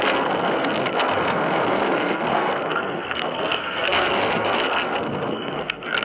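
Wind rushing over a bike-mounted camera, with knobbly mountain-bike tyres rolling fast on a dirt trail and the bike rattling and clicking over bumps. The noise eases briefly near the end as the bike slows.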